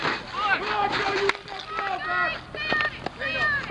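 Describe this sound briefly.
Street hockey players shouting and calling out during play, mixed with sharp clacks of sticks striking the ball and the pavement.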